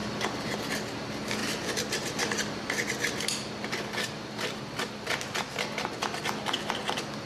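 A hand tool working on the rusty rear drum-brake shoes, springs and backing plate of a Jeep Cherokee, giving irregular quick metal clicks, taps and scrapes.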